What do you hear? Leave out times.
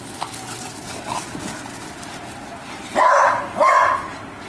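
Dog barking in play.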